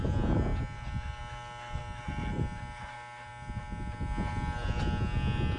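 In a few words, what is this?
hair clippers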